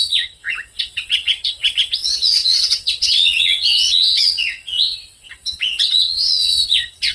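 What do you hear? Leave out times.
Oriental magpie-robin singing: long bouts of rapid, varied whistled notes and phrases, broken by a few short pauses.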